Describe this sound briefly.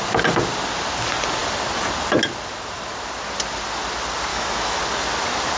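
Small handling knocks.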